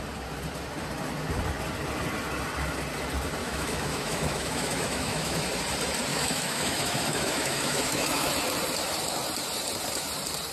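O scale model train running on its track: the wheels rumble on the rails over the hum of the electric motor. It grows louder toward the middle, with a few light clicks at its loudest, then fades near the end.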